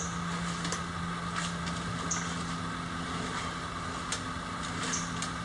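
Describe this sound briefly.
Low, steady hum of a homemade battery-and-solar-powered electric bulldozer's drive motor as the machine creeps forward. Scattered light clicks and knocks run through it.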